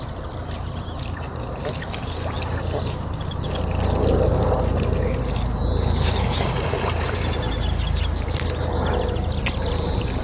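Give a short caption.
Pond-side waterfowl ambience: birds giving short high chirps and a few rising whistles, scattered through, over a steady low wind rumble on the microphone.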